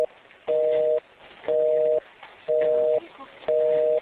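Telephone busy tone heard over the phone line after the call is cut off: a steady two-note beep, half a second on and half a second off, about once a second.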